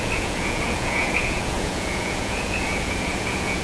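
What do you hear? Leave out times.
Owls hooting in the background.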